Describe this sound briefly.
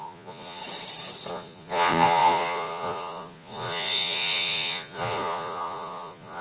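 A person snoring.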